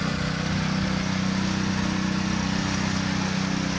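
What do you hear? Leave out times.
Small petrol engine of a Titan PowrLiner 3500 airless line striper running steadily, driving its diaphragm paint pump.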